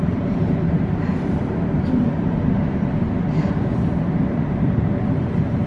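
Glass-walled passenger lift in motion: a steady mechanical rumble with a constant hum running through it.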